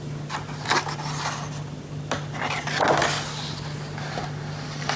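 A hardcover picture book's page being turned by hand: a few soft taps and a brush of paper sliding about three seconds in. A faint steady low hum runs underneath.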